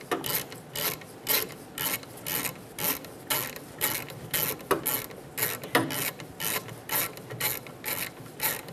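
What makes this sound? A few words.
ratchet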